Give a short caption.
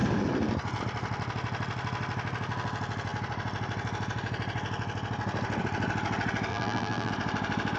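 Small single-cylinder engine of a DraXter motorized snow tug running under throttle.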